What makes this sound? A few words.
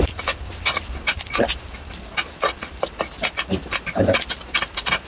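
cutlery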